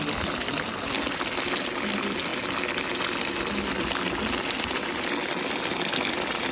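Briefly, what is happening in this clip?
Sweet-and-sour sauce with beef and vegetables boiling in a wok, a steady bubbling hiss.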